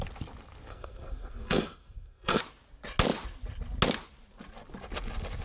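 Four pistol shots, about three-quarters of a second apart, fired in quick succession during a practical-shooting (IPSC) course of fire.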